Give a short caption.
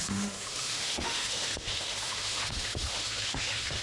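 Engine coolant gushing out of an opened freeze-plug hole in the engine block and splashing into a drain pan, with sharp metal taps of tools at the plug; the block still holds coolant although the radiator is drained.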